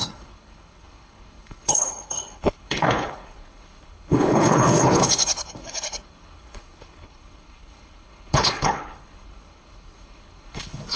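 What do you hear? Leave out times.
Small rusty steel parts of a pistol spark lighter clinking and tapping as they are handled and set down on a workbench.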